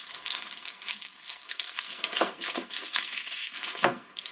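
Crinkly light-blue printed wrapping being crumpled and handled close to the microphone: irregular rustles and crackles.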